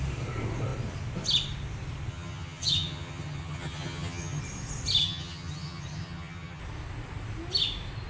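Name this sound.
bird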